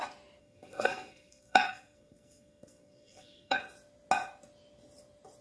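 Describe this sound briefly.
Metal spoon knocking and scraping against a metal bowl while chicken filling is emptied out: about ten irregular sharp clinks, each with a short ring, over a faint steady hum.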